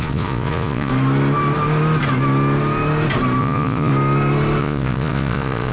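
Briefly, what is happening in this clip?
Rally Renault Clio's four-cylinder engine heard from inside the cabin, pulling hard and shifting up and down through the gears: its pitch climbs, drops back at each shift, and climbs again, with a few sharp clicks along the way.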